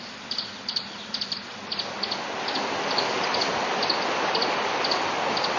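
Rushing water of a forest stream fading in from about one and a half seconds in and then running steadily. Short high chirps repeat about twice a second over it.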